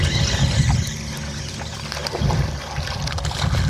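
Hooked bass thrashing and splashing at the water's surface as it is reeled in on a spinning reel and brought to the side of the boat.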